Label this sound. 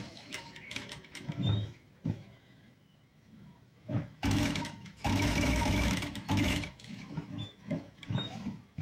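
sewing machine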